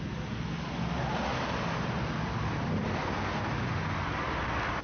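Mercedes-AMG GT R's twin-turbo V8 driving past, its exhaust note growing louder from about a second in and peaking around three seconds. The sound cuts off abruptly near the end.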